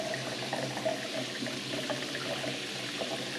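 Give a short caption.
Shower water running full from a newly installed shower valve and spraying onto the tiles, with steady humming tones underneath; it is being run to test the valve and let the water get warm.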